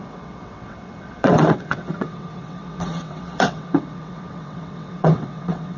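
Hard plastic knocks and clicks as the side filament-compartment cover of a FlashForge Adventurer 3 is pulled off and the filament spool is handled. A loud cluster of knocks comes about a second in, a short scrape follows, and several sharp single clicks come later, over a low steady hum.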